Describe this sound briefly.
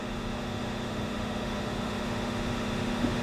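Steady electrical mains hum from the Viet wide belt sander with its sanding heads switched on but not yet running, held back by a start time delay, growing slightly louder.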